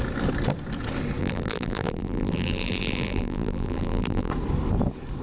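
A bicycle rolling along an asphalt trail at about 15 mph, heard through a camera mounted on its front: steady low road rumble and wind on the microphone, with scattered sharp clicks and knocks from the bike and mount.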